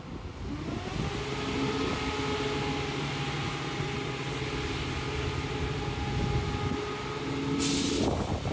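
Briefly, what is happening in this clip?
East Midlands Railway Class 170 Turbostar diesel multiple unit pulling out of the station.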